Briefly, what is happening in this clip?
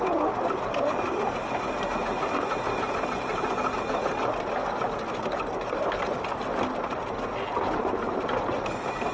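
12¼-inch narrow-gauge steam locomotive built by the Exmoor Steam Railway, running steadily with a constant clatter of wheels on the track.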